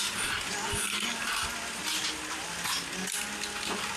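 Plastic toy train cars being handled: scattered light clicks and knocks, with one sharper click near the end.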